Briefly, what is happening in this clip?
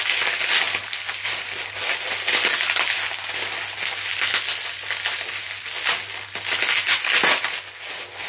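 Plastic packaging of boxed and blister-carded diecast cars crinkling and crackling as it is handled and shifted.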